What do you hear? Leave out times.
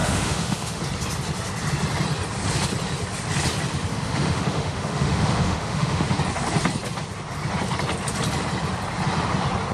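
Express passenger train hauled by a WAP-4 electric locomotive passing close at speed, its ICF coaches' wheels clattering and rumbling over the rails.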